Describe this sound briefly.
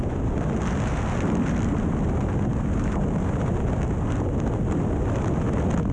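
Skydiving freefall wind on the camera's microphone: a loud, steady roar of rushing air.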